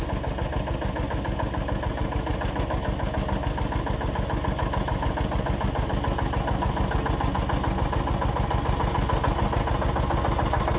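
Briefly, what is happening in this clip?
Single-cylinder diesel engine of a two-wheel walk-behind tractor running steadily under way.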